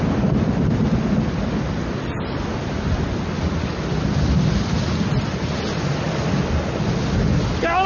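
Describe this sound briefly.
Storm at sea in a film soundtrack: steady rain and wind noise over a low rumble.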